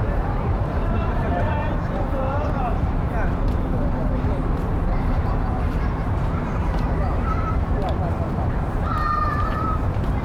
Taipei EXPO Park, Taiwan - Sitting in the park
Sitting in the park, Birds singing, Aircraft flying through, Traffic Sound, Binaural recordings, Zoom H4n+ Soundman OKM II